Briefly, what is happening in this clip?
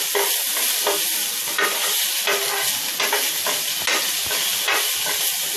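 Ginger-garlic paste sizzling in hot oil in a kadai.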